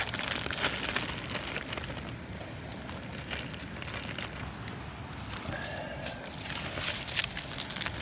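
Plastic packaging crinkling and dry leaves, roots and bark crackling and rustling as a hand pushes a bagged package in among tree roots and pulls bark over it, in irregular bursts.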